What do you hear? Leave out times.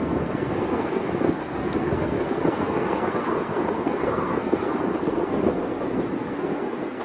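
A steady low engine hum with wind rushing on the microphone.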